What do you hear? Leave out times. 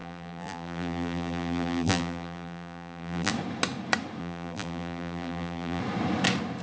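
Popcorn kernels popping in hot oil in a stainless-steel pot, sparse and irregular pops over a steady hiss, the last kernels of a nearly finished batch.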